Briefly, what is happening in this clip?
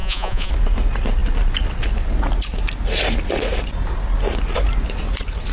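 A person eating noodles in spicy broth close to the microphone.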